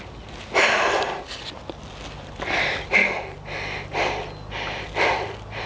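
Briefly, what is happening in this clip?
A person panting hard.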